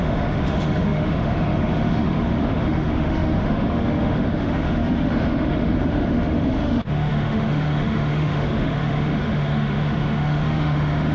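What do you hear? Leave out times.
Small motorcycle engine running steadily at road speed.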